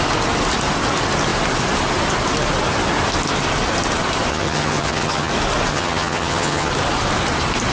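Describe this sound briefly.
Steady rain falling.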